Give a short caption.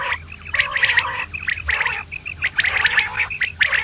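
Recorded chorus of many quails (batair) calling at once: a dense run of rapid, sharp calls in bursts with short gaps, over a steady low hum. It is a quail-call lure recording of the kind played for quail hunting.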